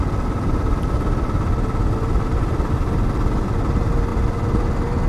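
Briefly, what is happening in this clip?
Motorcycle engine running steadily at cruising speed on the road, heard from the rider's seat with a constant low rumble.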